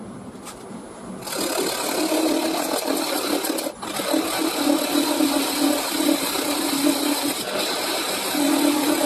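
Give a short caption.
Wood lathe spinning a mulberry bowl while a hand-held turning tool cuts away the foot, a dense scraping hiss of wood being cut over the lathe's steady hum.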